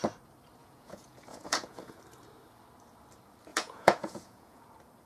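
Handling noise from a plastic model kit and glue bottle on a desk. A short rustle ends in a click, a single sharp tap comes about one and a half seconds in, and a quick cluster of clicks, the loudest, comes about three and a half seconds in.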